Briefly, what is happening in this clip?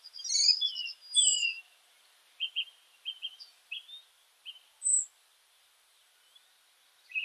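Small birds chirping and singing.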